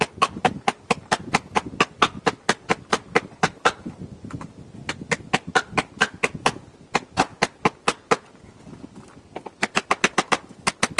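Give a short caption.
Felling wedges being hammered into the back cut of a large tree.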